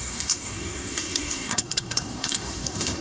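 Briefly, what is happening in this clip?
Small metal clinks and clicks with some rustling, as gear is handled by hand.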